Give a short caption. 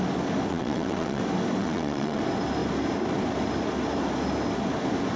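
Steady low rumble of street traffic and engines, heard from a distance.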